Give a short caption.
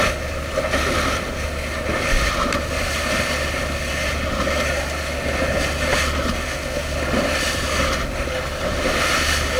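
Boat under way: a steady low engine hum with water rushing past the bow and wind on the microphone.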